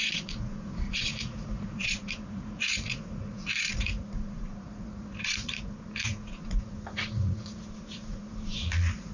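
Scissors snipping through a Shih Tzu's long fringe hair: about ten short, crisp cuts, roughly one a second. Near the end the snipping stops and a soft low rumble takes over.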